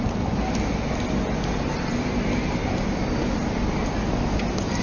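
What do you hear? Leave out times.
Outdoor street ambience: a steady noise of traffic and open air.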